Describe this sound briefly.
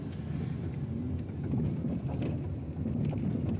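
Low, uneven rumble of a vehicle driving over a rough stone street, with a few sharp knocks.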